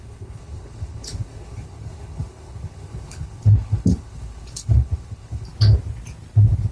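Kitten eating from a bowl of cat food: irregular soft clicks and low knocks, louder and more frequent in the second half.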